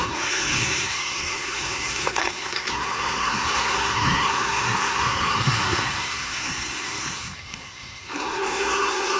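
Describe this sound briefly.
Electric motors of a Huina radio-controlled toy excavator whining in spells as the boom, arm and bucket move, the pitch sagging as each movement starts and stops. A few sharp knocks break in.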